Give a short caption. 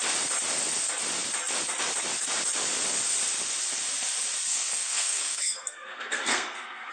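Compressed air hissing in two long blasts.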